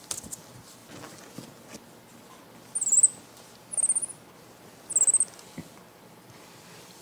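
Baby cinnamon capuchin monkey giving three short, very high-pitched squeaks about a second apart, each sliding slightly down in pitch, with faint rustling of small movements on the bedding.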